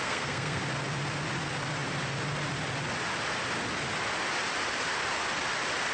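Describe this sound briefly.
Steady rush of wind over the camera's microphone in freefall during a wingsuit flight.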